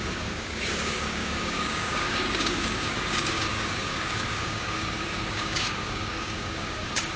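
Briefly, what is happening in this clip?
Steady outdoor background noise with a thin steady whine, broken by a few short crackles.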